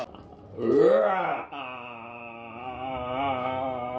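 A man's loud, deep vocal cry about a second in, rising then falling in pitch, followed by a long, slightly wavering chanted vocal tone that holds on.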